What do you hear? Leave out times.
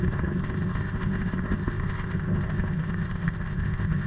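2019 Can-Am Maverick Trail 800 side-by-side's Rotax V-twin engine running steadily while driving.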